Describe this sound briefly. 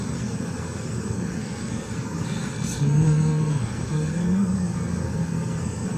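Steady low rumble of running machinery.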